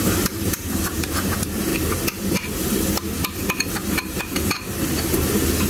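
Thick mayonnaise being scraped out of a glass bowl into a ceramic bowl with a silicone spatula, with scattered short knocks and taps as the glass bowl and spatula bump against the ceramic bowl's rim. A steady low hum runs underneath.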